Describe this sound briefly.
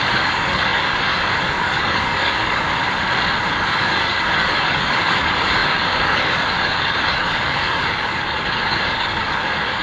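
Honda PCX scooter on the move.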